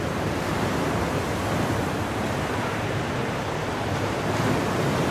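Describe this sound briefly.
Steady rushing noise of sea surf.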